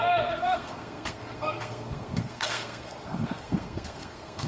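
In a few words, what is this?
baseball catch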